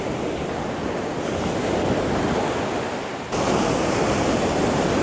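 Ocean surf breaking and washing up the beach, a continuous rushing roar of waves that steps up louder about three seconds in.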